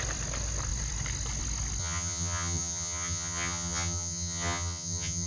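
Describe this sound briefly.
Insect drone.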